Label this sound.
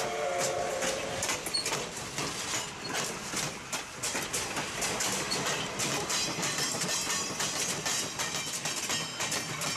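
steam train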